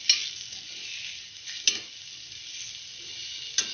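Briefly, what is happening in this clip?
Sliced onion sizzling in hot oil on an iron tawa, the hiss growing a little louder as more wedges go in. Sharp taps and pops break in now and then as onion pieces drop into the oil.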